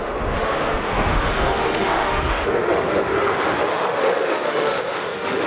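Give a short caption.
Jet noise from a formation of F-16 Fighting Falcon fighters flying past, a steady loud rush.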